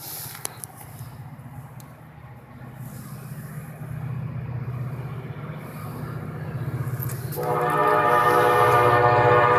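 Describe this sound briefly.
Approaching diesel locomotive.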